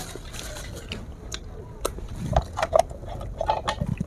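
Close-up eating sounds: chewing and lip smacks on chicken feet, with scattered small clicks, mostly in the second half.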